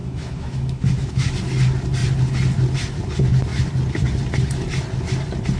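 Hands rolling balls of pizza dough on a countertop: soft, rhythmic rubbing taps, about two or three a second, over a steady low hum.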